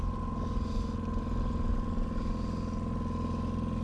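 Boat's outboard motor running steadily while trolling, a constant low rumble with a steady whine over it.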